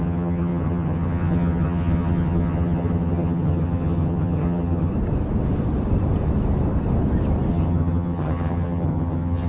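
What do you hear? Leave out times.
Wind buffeting the microphone over a steady low outdoor rumble.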